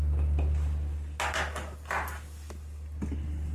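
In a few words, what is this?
hum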